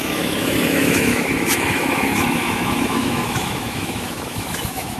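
A motor vehicle passing on a nearby road, its engine swelling to loudest about a second in and then slowly fading.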